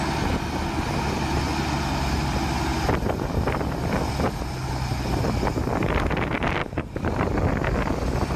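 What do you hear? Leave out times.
Heavy diesel engine of an earthmoving machine working under load, its pitch rising and falling as the throttle changes.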